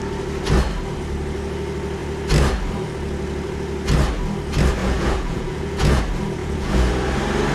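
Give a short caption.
Ski-Doo snowmobile's liquid-cooled three-cylinder engine running at a warm-up idle, with repeated short bursts of throttle over the first two-thirds.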